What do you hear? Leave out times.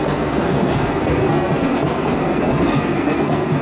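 Vande Bharat Express electric multiple-unit train rolling along the platform, its wheels clicking over the rail joints in a fast, steady clatter.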